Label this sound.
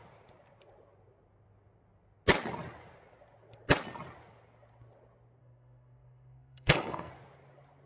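pistol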